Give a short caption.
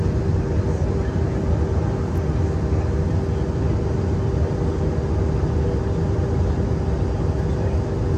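Airbus A320-200 in flight, heard from the passenger cabin.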